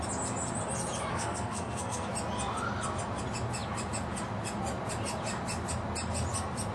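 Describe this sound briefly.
Woodpecker nestling begging for food at the nest hole: a rapid, unbroken run of short, high squeaky calls.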